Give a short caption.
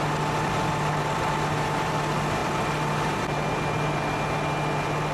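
Heavy truck diesel engine running steadily, with a constant low hum and a steady higher whine over it. The sound starts and cuts off abruptly.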